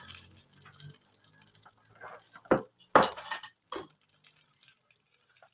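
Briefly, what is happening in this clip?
A spoon and bowl clinking and knocking against a metal baking pan while the first layer of lapis legit batter is poured in. There are a few small clinks.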